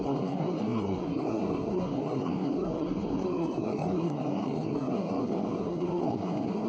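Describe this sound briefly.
2005 Dodge Dakota pickup driving at steady speed, heard from inside the cab: steady tire and road noise with a constant drone, which the driver takes for a worn wheel bearing, though it could be just the tires.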